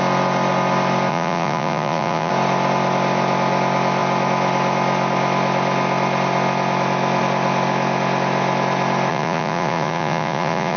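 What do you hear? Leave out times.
Air compressor feeding an air-powered cleaning gun.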